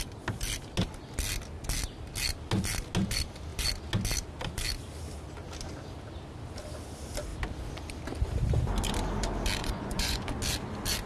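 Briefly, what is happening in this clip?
Hand ratchet clicking as it turns a spark plug socket through a universal joint, loosening a spark plug.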